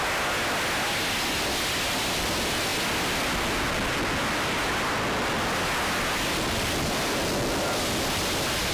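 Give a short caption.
Steady, loud wind rush over the microphone of a front-row rider on a B&M inverted roller coaster moving at speed, mixed with the train running on its track.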